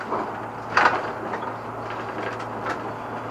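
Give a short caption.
SOR NB 12 city bus heard from inside: a steady low engine hum with a few short clicks and knocks.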